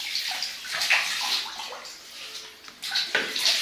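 Water spraying from a handheld shower head into a plastic basin of bathwater, splashing and sloshing, with louder splashes about a second in and again near the end.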